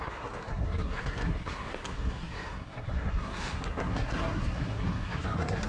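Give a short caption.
Wind buffeting the microphone in a loud low rumble, with scattered clicks and rattles through it.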